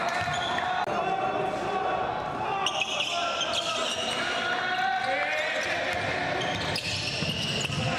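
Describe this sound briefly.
Game sound of an indoor basketball game: the ball bouncing on the hardwood court among players' footfalls, with players and onlookers calling out. It all echoes in a large gym.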